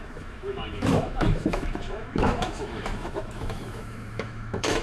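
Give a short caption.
Hands tearing the plastic wrap off an Upper Deck The Cup hockey box and handling its metal tin. Crinkling and tearing wrapper with many sharp, irregular clicks and knocks.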